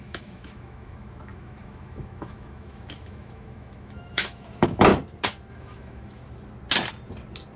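Cutting pliers and electrical wire handled on a board of metal conduit and junction boxes: scattered clicks and knocks, the loudest cluster about four and a half seconds in, over a steady low hum.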